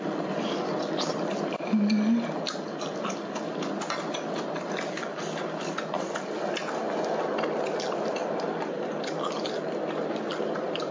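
Hotpot broth simmering and bubbling steadily in an electric hot pot, with close-miked wet chewing and light clicks of chopsticks.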